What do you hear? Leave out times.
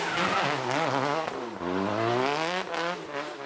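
Turbocharged Mercedes M111 four-cylinder in a drift car, revved up and down again and again with loud tyre squeal as the car slides.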